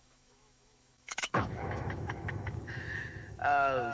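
A faint hum, then a sudden loud rumbling noise starting about one and a half seconds in. A steady high tone joins it, and a falling, voice-like pitched sweep comes near the end.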